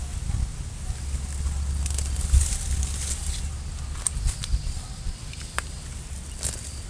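Weeds and leafy plants rustling as they are pulled up and shaken out by gloved hands, with a few sharp snaps of stems. A steady low rumble sits underneath.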